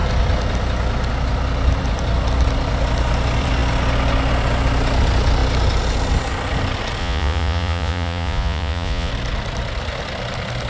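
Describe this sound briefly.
Scania R500 truck's 13-litre straight-six diesel engine idling steadily.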